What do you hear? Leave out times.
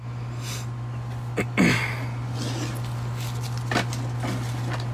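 Room tone.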